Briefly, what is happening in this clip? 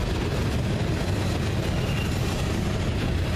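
Freight train's open-top gondola cars rolling past close by: steel wheels on the rails making a steady low rumble and clatter.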